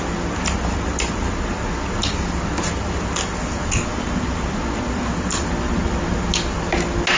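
Close-miked eating sounds: chewing and lip-smacking as sharp wet clicks every half second to a second, with one louder smack near the end.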